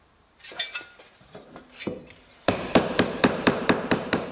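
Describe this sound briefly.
Nylon mallet beating a sheet-metal repair panel against a leather sandbag, hand-forming a curve into it.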